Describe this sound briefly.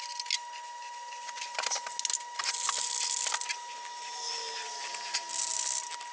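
Aerosol spray-paint can hissing in two bursts.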